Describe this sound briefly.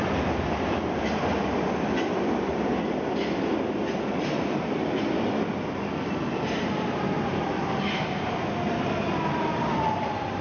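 Lisbon Metro train running along the station platform: a loud, steady rumble of wheels and running gear with scattered rail clicks.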